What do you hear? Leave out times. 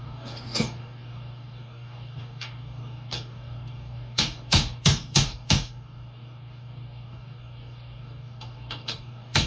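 Hammer striking the steel rim of a clamped tractor final-drive backer plate in sharp metallic taps: a quick run of about five.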